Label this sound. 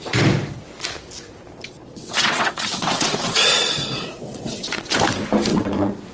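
thump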